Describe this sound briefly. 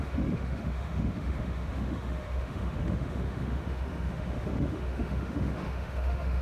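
Heavy diesel engine idling with a steady low hum.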